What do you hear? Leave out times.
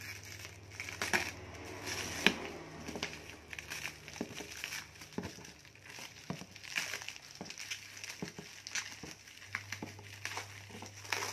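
Clear plastic stretch wrap crinkling and crackling as it is cut with scissors and pulled off a cardboard box, in irregular sharp crackles and rustles.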